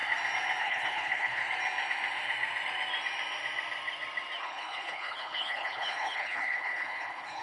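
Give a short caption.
An H0-scale model freight train, a diesel locomotive pulling wagons, runs past a model level crossing with a steady rattling rush of wheels on the track.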